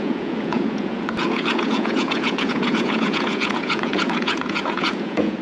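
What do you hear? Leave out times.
Metal spoon scraping and clicking against a ceramic bowl as mayonnaise and ketchup are stirred into a sauce, over a steady low hum.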